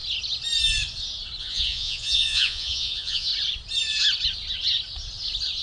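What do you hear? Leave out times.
A faint, dense chorus of many small songbirds chirping and calling at once.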